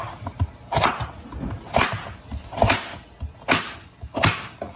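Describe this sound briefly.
Chef's knife chopping a raw russet potato into cubes on a plastic cutting board.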